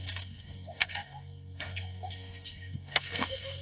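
Metal tongs clicking and knocking against a stainless-steel grill grate as rump steaks are lifted off a hot kamado, with a light sizzle from the grill. The clicks come every second or so, the loudest about three seconds in, over a low steady hum.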